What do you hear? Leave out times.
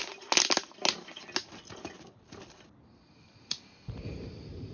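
Bottled water pouring into an empty stainless steel kettle.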